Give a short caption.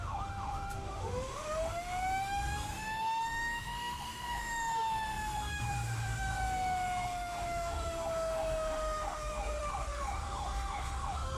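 Fire engine sirens sounding continuously.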